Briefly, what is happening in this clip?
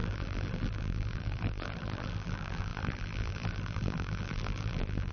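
Wind buffeting the microphone over the rumble of mountain bike tyres on a dirt forest trail during a fast descent.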